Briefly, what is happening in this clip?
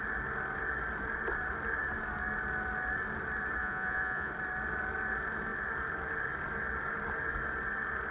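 A bicycle riding on an asphalt road: steady tyre and wind noise.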